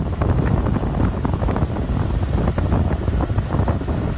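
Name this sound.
tractor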